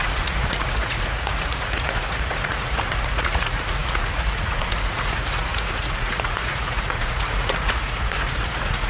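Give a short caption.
Steady rain falling, with scattered sharp pops and crackles of a wood campfire.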